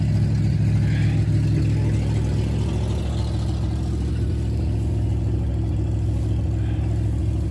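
Engine idling steadily, a constant low hum that holds unchanged throughout.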